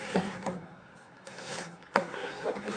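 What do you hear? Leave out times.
Steel ladle stirring thick porridge in an aluminium pot, scraping the bottom and sides.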